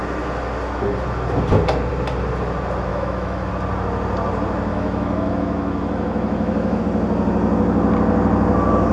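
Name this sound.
train engine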